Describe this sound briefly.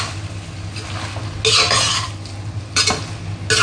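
A spoon stirring cooked jackfruit sabzi in a pressure pan to mix in chopped coriander: irregular scrapes and clinks of the spoon against the pan, several of them loud.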